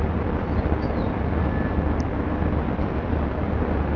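Steady low rumble and hiss of background ambience, with a faint click about two seconds in.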